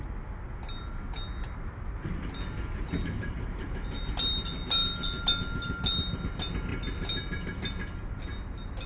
allotment, Neukölln, Berlin - de/construction works
all shacks and allotment houses are gone now, machines are deconstruction former concrete structures, preparing the ground for the A100 motorway
(Sony PCM D50, DPA4060)